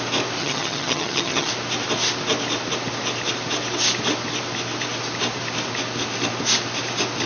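Pen writing on paper: faint, irregular scratching strokes as words are written out by hand.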